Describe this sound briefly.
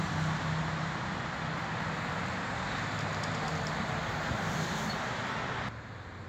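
Road traffic: a steady rush of passing vehicles with a low engine hum.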